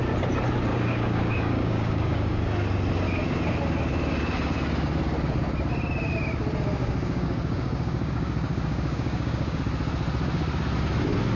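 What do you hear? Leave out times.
Go-kart's small engine running steadily, heard close up from the driver's seat.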